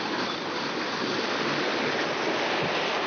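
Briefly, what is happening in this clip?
Ocean surf washing against a rock jetty, with some wind.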